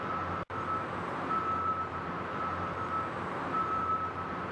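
Electric reach truck's warning alarm beeping, a single steady tone roughly once a second, each beep about half a second long, over a steady low hum and warehouse noise. The sound cuts out completely for an instant just under a second in.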